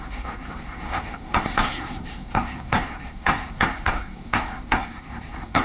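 Chalk writing on a chalkboard: a quick run of about ten sharp taps as the chalk strikes the board, with faint scraping between them. The first second or so is nearly quiet.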